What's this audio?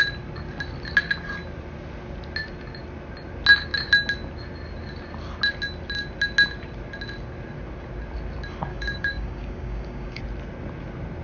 Sound effects > Animals
Dog Dining Bowls 2
Two dogs eating out of porcelain bowls. Clanging and clattering of their dog tags hitting the edge of the bowls as they nosh.